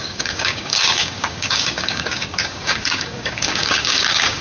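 Paper wrapper of a 1990 baseball card pack being peeled and torn open by hand: faint crinkling and tearing in a string of short crackles, strongest about a second in and again near the end.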